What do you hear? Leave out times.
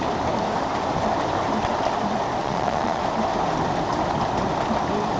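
Hailstorm: a steady, dense hiss of hailstones falling and pelting the ground, with scattered small clicks from individual stones.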